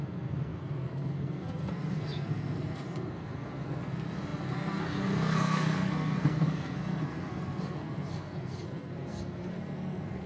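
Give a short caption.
Road traffic going by.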